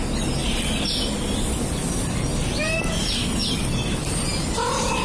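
Small birds chirping in short high notes over steady outdoor background noise. A short pitched call comes about three seconds in, and a louder, slightly longer one near the end.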